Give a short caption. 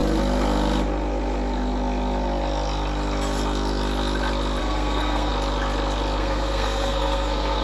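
Breville Barista Express BES870's vibratory pump running a blank shot: a steady buzzing hum as hot water is pushed through the empty group head to warm up the machine.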